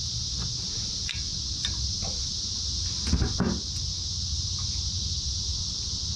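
Steady high-pitched cicada drone over a low hum. Small metal clicks and clinks come as a C-clip is pried off the parking-brake lever and the old rear drum brake shoe is pulled free, with a cluster of clinks about three and a half seconds in.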